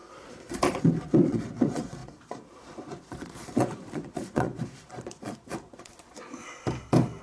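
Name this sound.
pipe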